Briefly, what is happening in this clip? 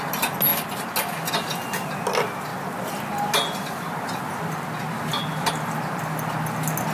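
Scattered light clicks and knocks as someone moves about and climbs on a wooden porch. A few brief, faint high chirps sound in between.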